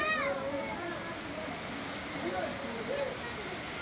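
Heavy rain pouring steadily, with water streaming off a tarpaulin onto wet concrete. Several voices shout and call over it, loudest near the start.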